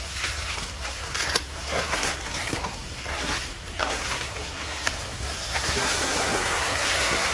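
A person wading through shallow seawater in chest waders: irregular splashing and sloshing strokes, denser near the end, over a steady low rumble of wind on the microphone.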